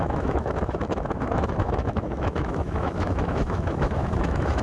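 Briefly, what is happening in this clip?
Yamaha 50 hp outboard motor running steadily at speed, driving a small speedboat, with wind noise buffeting the microphone.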